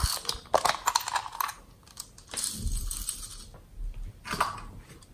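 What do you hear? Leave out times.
Small plastic containers of glitter and sequins being handled: clicks, taps and rattles in short, irregular bursts with brief pauses between.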